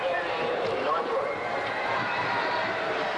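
Football stadium crowd: a steady din of many voices, without a break.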